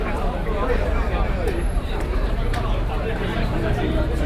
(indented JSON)
{
  "title": "中正區幸福里, Taipei City - protest",
  "date": "2014-04-01 17:25:00",
  "description": "Underworld gang leaders led a group of people, In a rude language against the people involved in the student movement of students",
  "latitude": "25.04",
  "longitude": "121.52",
  "altitude": "11",
  "timezone": "Asia/Taipei"
}